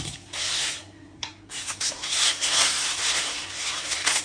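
Packaging rubbing and rustling as a ceramic candle holder is unwrapped and handled. The rustling becomes busier and denser about halfway through.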